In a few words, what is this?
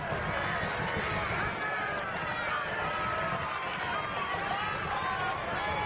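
crowd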